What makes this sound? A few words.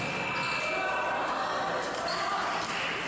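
whistle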